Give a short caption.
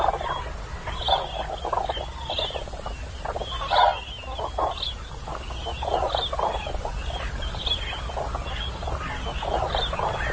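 A flock of common cranes calling, many trumpeting calls overlapping.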